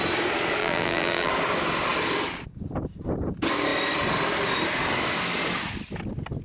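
Electric jigsaw cutting through the protruding ends of wooden pallet planks: it runs for about three seconds, stops for about a second, runs again for about two seconds, then cuts out.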